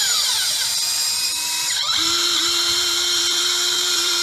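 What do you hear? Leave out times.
Huina remote-control excavator's electric motors whining like a small drill as the arm and bucket move.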